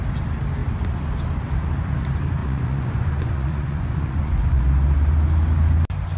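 Outdoor ambience: a steady low rumble with a few faint bird chirps, broken off abruptly about six seconds in.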